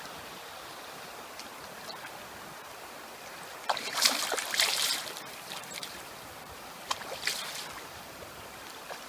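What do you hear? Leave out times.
Steady rush of river water.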